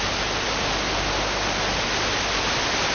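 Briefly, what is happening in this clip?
A steady rushing hiss with a faint low hum on the audio of an FPV model airplane in flight.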